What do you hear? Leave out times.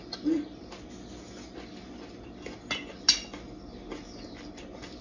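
Metal spoon and fork clinking and scraping against metal serving trays and bowls in a scatter of separate clicks while a person eats, with soft chewing.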